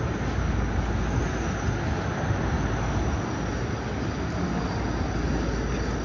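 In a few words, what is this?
road traffic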